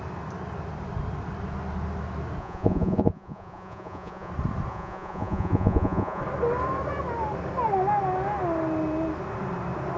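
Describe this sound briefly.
Steady low outdoor rumble.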